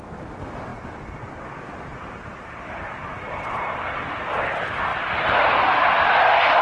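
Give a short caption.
Panavia Tornado jet flying a low pass with its landing gear down, the noise of its twin RB199 turbofans.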